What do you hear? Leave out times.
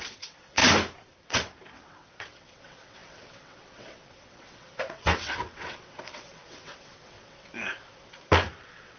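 Rustling and crinkling of breather batting and perforated plastic release film being pulled by hand off a cured composite tube, in irregular bursts with a few sharp knocks of the tube being handled.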